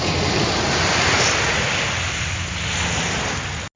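Small waves breaking and washing up a sandy beach, with wind buffeting the microphone. The sound drops out for an instant just before the end.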